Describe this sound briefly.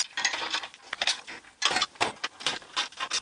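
Workshop clatter: metal tools and parts clinking, rattling and scraping in irregular bursts, with no steady machine running.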